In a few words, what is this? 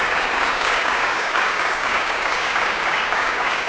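audience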